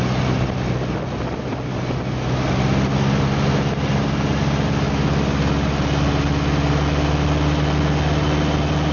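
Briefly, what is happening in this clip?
Steady drone of a piston aircraft engine and propeller in flight, heard from inside the filming aircraft's cabin along with wind noise.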